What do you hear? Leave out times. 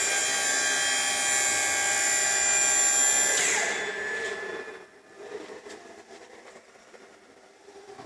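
Jungheinrich EKS 110 order picker's electric hydraulic lift motor whining as it raises the operator platform.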